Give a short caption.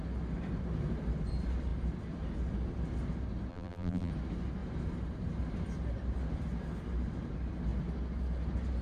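Steady running noise inside an NJ Transit Bombardier Comet IIM passenger coach in motion: a constant low rumble of wheels on rail and car body.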